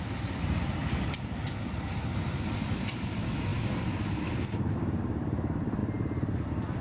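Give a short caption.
GE CC 201 diesel-electric locomotive running with a steady heavy low rumble as it hauls a container freight train, with scattered sharp clicks over it.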